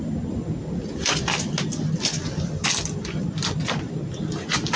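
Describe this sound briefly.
Irregular crackling and rustling: many short, sharp crackles scattered at uneven intervals over a low steady rumble.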